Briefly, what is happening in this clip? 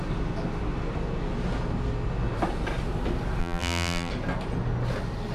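Steady low machine hum of bakery kitchen equipment.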